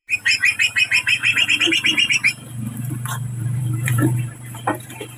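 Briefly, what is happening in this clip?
Cucak ijo (green leafbird) calling: scattered short chirps.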